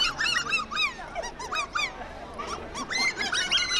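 Rapid runs of high-pitched, squeaky, goose-like honks, several a second, broken by short pauses: comic noises from the crawling street clowns.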